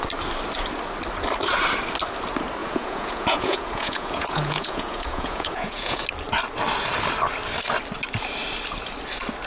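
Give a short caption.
Close-up eating sounds of people eating boiled fish with chopsticks: irregular sharp lip smacks and chewing clicks, with a few short sucking or slurping noises.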